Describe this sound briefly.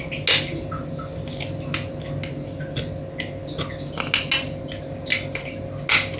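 Utility knife blade scraping and clicking against the plastic slide of a spring airsoft pistol, shaving off the melted-plastic burrs left by a heated cutter. Scattered sharp clicks and scrapes.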